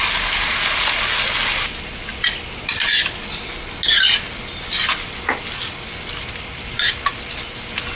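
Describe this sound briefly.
Prawns, squid and vegetables frying in a steel pan with a steady sizzle.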